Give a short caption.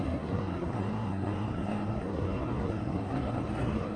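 Steel coil slitting line running: rotary slitter knives cut a sheet-steel coil into narrow strips that feed onto a recoiler, making a steady, loud mechanical noise.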